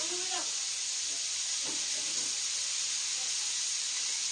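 Cubes of meat frying in oil in a wok, a steady sizzling hiss while the meat browns.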